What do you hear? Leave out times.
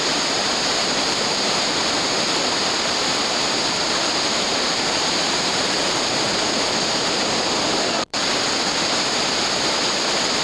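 River rapids rushing: a steady, even roar of whitewater tumbling over boulders.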